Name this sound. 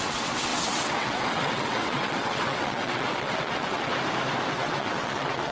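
steam locomotive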